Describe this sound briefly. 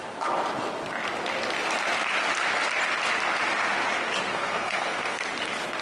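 Arena crowd applauding a show-jumping round.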